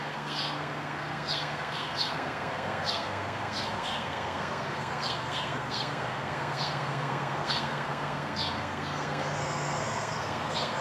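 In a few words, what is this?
bird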